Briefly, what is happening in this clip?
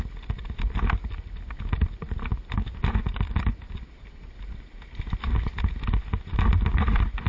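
Mountain bike descending a rough dirt track at speed: the bike rattling and clattering over bumps, with wind buffeting the microphone in uneven gusts.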